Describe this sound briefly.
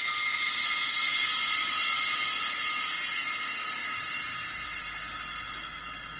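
Compressed air hissing at a brass quick-connect air-line fitting on an air-suspension tank.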